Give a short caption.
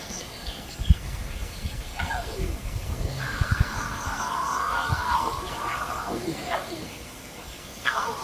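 Small birds chirping repeatedly in the bush, with a few short falling calls from lion cubs jostling to suckle.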